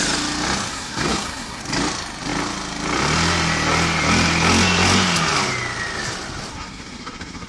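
Kymco Xciting 250 scooter's single-cylinder four-stroke engine running just after starting. It is revved once about three and a half seconds in, rising and falling, then drops back to a steady idle. The seller presents the engine as running perfectly.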